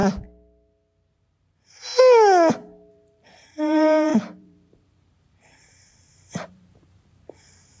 dog crying
animal, dog, whimper, whine, yelp